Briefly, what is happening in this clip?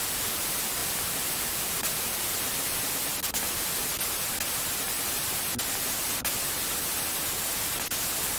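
Loud, steady static hiss with scattered faint clicks and crackles, without speech.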